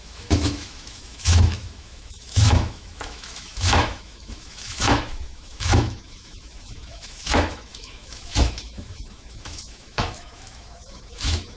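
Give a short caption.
Kitchen knife cutting vegetable leaves on a chopping board.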